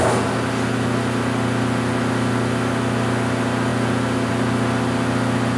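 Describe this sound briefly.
Okuma LC20 CNC lathe running under power with a steady, even hum.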